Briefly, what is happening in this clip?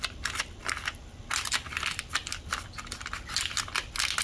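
Spoon scraping and clicking against a ceramic mixing bowl and a metal springform pan as a thick, paste-like tofu cheese mixture is scooped and spread.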